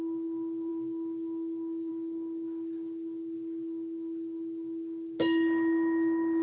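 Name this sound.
meditation bell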